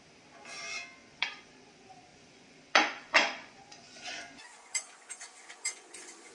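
Steel slotted frying spoon knocking against a stainless steel kadai and a plate while fried koftas are lifted out of hot oil: two sharp knocks about two and a half seconds in, then a run of light taps.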